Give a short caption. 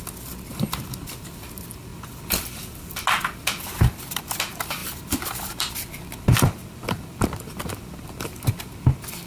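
Handling noise from a car stereo head unit's metal case and plastic button panel being picked up and turned over: scattered clicks, knocks and rustles.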